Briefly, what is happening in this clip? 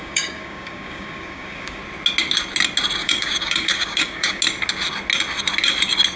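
Metal thermometer probe clinking and tapping against a drinking glass of cold water set in an ice bath while the temperature is checked.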